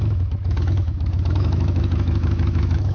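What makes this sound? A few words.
motorcycle engine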